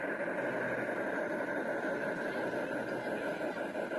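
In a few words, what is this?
engine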